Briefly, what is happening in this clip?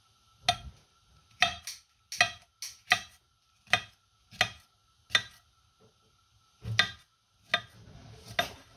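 Chef's knife chopping cucumber on a granite cutting board.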